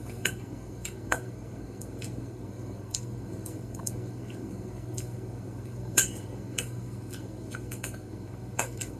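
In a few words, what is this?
spoon and bowl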